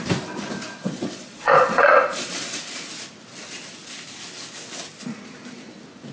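A spatula stirring pasta and vegetables in a stainless steel sauté pan: two loud clanks against the pan about two seconds in, with softer stirring noises around them.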